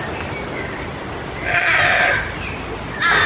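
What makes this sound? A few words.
animal call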